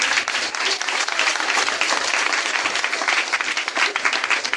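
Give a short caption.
Audience applauding.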